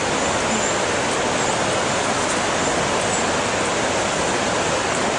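Steady rush of falling water from the Krimml Waterfalls, an even hiss without breaks.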